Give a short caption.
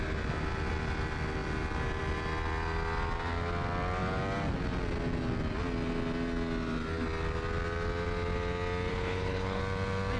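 2021 Ducati Panigale V4 SP's 1103 cc Desmosedici Stradale V4 engine on stock factory tuning, ridden hard.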